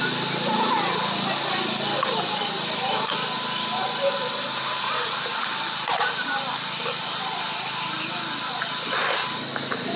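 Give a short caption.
Steady chirring of insects.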